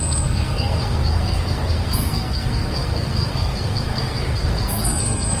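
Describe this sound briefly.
Forest ambience: an insect trilling steadily in rapid, even pulses.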